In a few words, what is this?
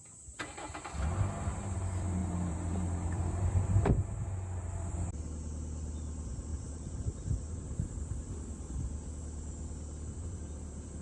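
car engine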